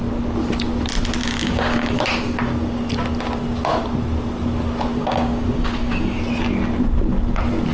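Plastic tub lid being peeled and prised open slowly: a string of irregular plastic crackles and clicks.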